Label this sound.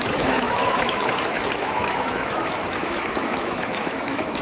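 applause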